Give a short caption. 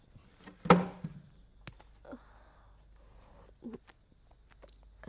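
A woman gagging and retching in a few short, faint heaves, sick from the nausea of early pregnancy.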